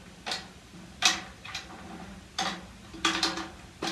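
Light, scattered taps on a snare drum head, about seven in four seconds with a quick cluster of three near the end, each leaving a short ringing tone from the head: the drum being tapped to check its tuning.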